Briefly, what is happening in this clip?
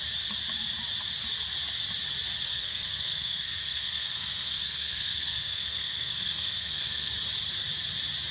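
Steady insect chorus: a shrill, continuous ringing at several high pitches that never breaks, over a low rumble.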